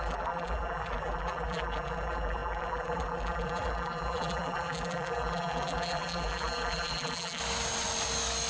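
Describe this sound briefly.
Blade 450 3D electric RC helicopter in flight.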